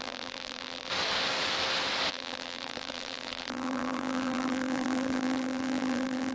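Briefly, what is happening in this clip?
Steady hum of a small motor behind wind and rain noise on the microphone.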